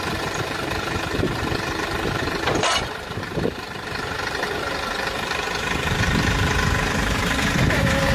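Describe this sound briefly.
Kia Bongo III wrecker truck idling while its hydraulic wheel-lift is worked.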